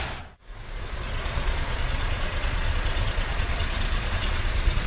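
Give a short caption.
A vehicle engine rumble swells steadily in loudness.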